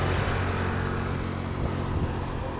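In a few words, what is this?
motor vehicle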